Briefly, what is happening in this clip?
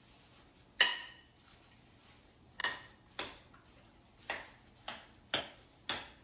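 Ground turkey being mixed with a fork in a glass mixing bowl: soft stirring broken by about fifteen sharp, ringing clinks of the fork against the glass at irregular intervals.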